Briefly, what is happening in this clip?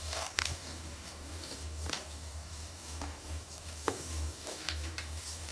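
Cotton de Tulear puppies moving about in newspaper and bedding: scattered rustles, crinkles and light taps, over a steady low hum.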